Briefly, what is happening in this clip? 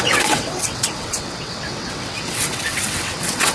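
Crinkling of a plastic bag and rustling of leafy greens as they are handled and pulled apart.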